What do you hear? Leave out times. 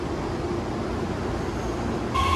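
Electric commuter trains at a station platform.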